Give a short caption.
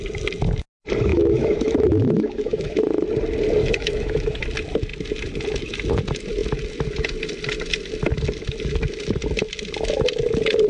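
Muffled water rushing and gurgling, picked up by a camera underwater.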